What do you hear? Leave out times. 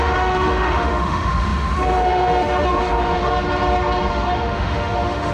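Horn of a Union Pacific freight train's lead GE AC44CW locomotive, a chord of several tones, sounding a series of long blasts as the train approaches. It grows louder.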